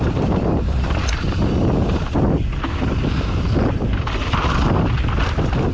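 Mountain bike descending a rough, rocky trail at speed: steady wind buffeting on the microphone, with tyres on dirt and rock and the bike's chain and frame clattering over bumps.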